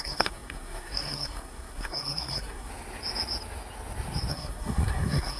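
Insect chirping in short, high triple pulses about once a second. A few faint clicks are heard, and a low rumble swells near the end.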